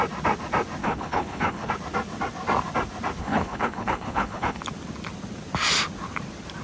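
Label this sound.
dog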